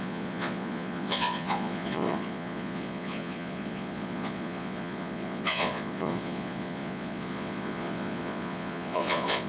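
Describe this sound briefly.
A metal ladle clinking against an aluminium stockpot and a stainless steel pan as broth is scooped and poured, in short clusters of sharp clinks. A steady hum runs underneath.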